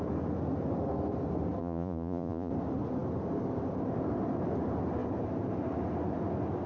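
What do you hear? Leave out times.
Distant EMD diesel locomotive engine droning steadily as it hauls a long freight train.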